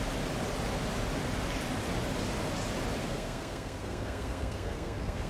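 Steady rushing hiss of heavy typhoon rain, with a short click near the end.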